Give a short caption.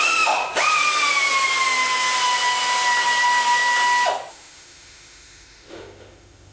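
Handheld power tool working on a fastener on a garden-tractor frame: several quick trigger blips.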